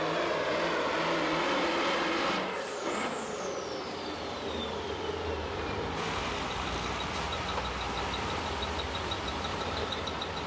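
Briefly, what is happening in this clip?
Diesel semi truck pulling a sled under full throttle.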